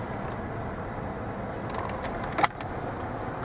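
A steady low hum inside the cabin of a 2015 Chevrolet Malibu, its 2.5-liter four-cylinder engine idling. A single sharp click comes a little under two and a half seconds in.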